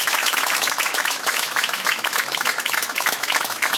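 Audience applauding, many people clapping at once at a steady level.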